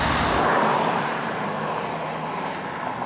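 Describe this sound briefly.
Opel Astra Sports Tourer estate car driving past on a road.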